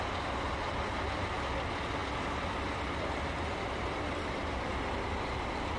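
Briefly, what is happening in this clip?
Diesel coach engine idling steadily.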